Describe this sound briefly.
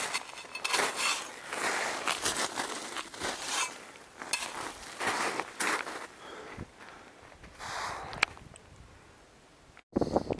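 Crampon-shod mountaineering boots crunching into steep packed snow, one step after another in an irregular rhythm as the climber kicks steps up a snow gully.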